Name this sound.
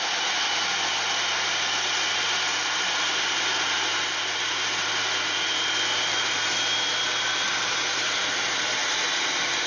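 jet engine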